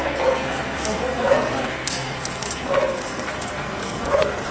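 A dog barking several times, single barks and pairs about a second or so apart.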